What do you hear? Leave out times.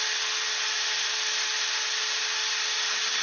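Portable bandsaw running steadily with a faint even hum.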